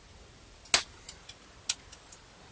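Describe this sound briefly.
Small scattered clicks and ticks of a metal SIM ejector pin's hook picking at the rubber seal over the SIM tray of a rugged phone, ending in a fuller knock of the phone being handled.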